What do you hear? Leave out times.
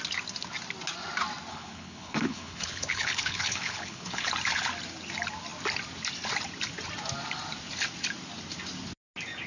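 Water in an aluminium basin.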